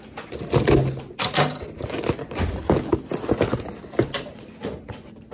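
A cardboard parcel box being handled and opened: irregular knocks and taps on the cardboard with scraping and rustling in between, the loudest knocks about a second in and again about three seconds in.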